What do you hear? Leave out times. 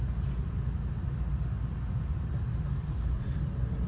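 Steady low rumble of a 700 Series Rail Star shinkansen car's interior at a station platform.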